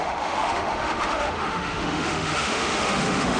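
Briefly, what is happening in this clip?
Blue Angels F/A-18 Hornet jet flying low past the crowd.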